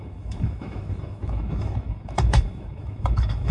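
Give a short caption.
Pentax Espio 140M compact film camera handled in gloved hands: soft rubbing and light plastic taps and knocks on its body.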